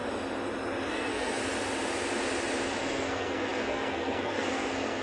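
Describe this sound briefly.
Steady running noise of a city bus in motion, engine and tyre noise heard from inside the cabin.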